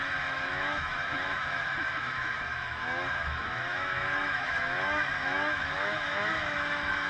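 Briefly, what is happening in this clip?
Snowmobile engine running under way, its pitch rising and falling as the throttle changes, over a steady hiss from the track and snow.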